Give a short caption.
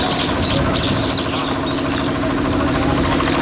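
Small boat engine running steadily at an even speed, a steady hum with a low drone underneath.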